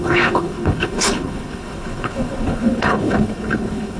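A few faint, scattered clicks and taps from a laptop motherboard and multimeter probes being handled and positioned, the clearest about a second and about three seconds in.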